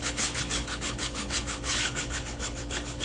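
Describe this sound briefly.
Hand sanding with a small finger sander rubbed quickly back and forth over painted edges of a sign board, softening and distressing the paint.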